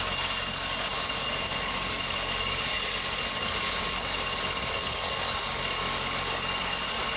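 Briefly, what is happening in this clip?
Leonardo AW109SP helicopter running on the pad with its rotors turning: a steady high-pitched whine from its twin turboshaft engines over constant low rotor noise.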